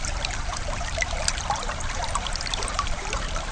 Pačkėnai, Lithuania, under bridge under water - at river
listening to river under railway bridge
30 November 2019, ~12:00